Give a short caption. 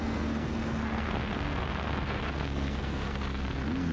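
Motorcycle engine running at road speed, its note rising and falling several times as the throttle changes, with wind rushing over the microphone.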